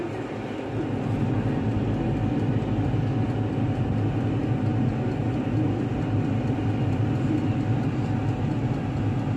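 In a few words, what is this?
machine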